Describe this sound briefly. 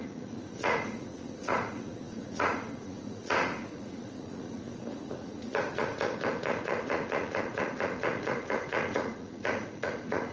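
Chef's knife cutting a carrot on a plastic cutting board.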